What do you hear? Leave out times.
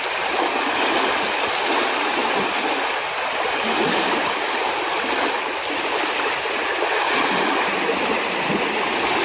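Small waves washing steadily against a reservoir shore, an even wash of water with no single loud event.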